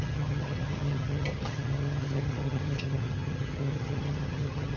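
A few light metallic clicks from locking pliers working the hub nut of a Mercedes Sprinter wheel bearing, tightened to pull the new bearing race into the hub, over a steady low rumble.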